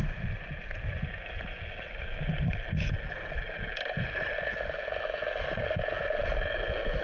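Underwater sound heard through a camera housing: a low, uneven rumble of moving water with a steady hum over it, and a couple of sharp clicks about two and a half and three and a half seconds in.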